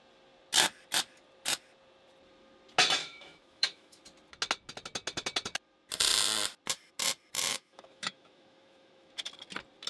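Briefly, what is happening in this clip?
Hand tools working metal parts: scattered sharp clicks and knocks.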